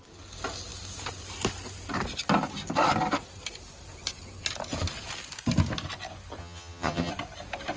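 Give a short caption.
A knife blade scraping along metal shashlik skewers to slide grilled chicken wings off, with metal skewers clinking. Repeated sharp metallic clicks and knocks are spread through, between stretches of scraping.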